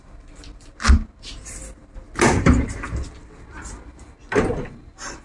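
Sliding door of a train sleeper compartment being opened: a sharp knock about a second in, a longer sliding noise around the middle, and another shorter knock near the end.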